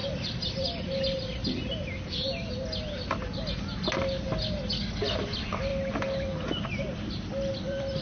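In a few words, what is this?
rooster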